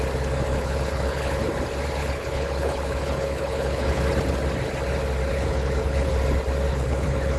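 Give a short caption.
Open-top jeep's engine running steadily as it drives along, a low rumble with a steady whine held above it.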